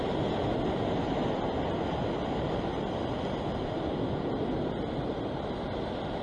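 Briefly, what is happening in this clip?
Ocean surf breaking and washing over shoreline rocks.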